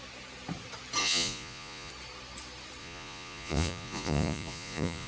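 Large round LED ceiling light being handled and set down face-down on a bench: a brief rustle, then three knocks and thumps in quick succession about three and a half seconds in, the middle one loudest.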